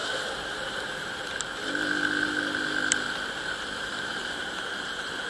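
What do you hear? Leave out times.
Euro Rapido 110 scooter's small single-cylinder engine running at a steady riding speed.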